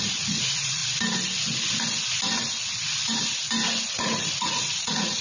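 Chopped garlic, shallots and chilies sizzling in hot oil in a wok, with a spatula scraping and stirring through them about twice a second.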